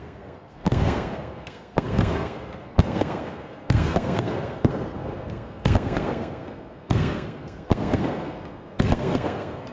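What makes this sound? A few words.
fireworks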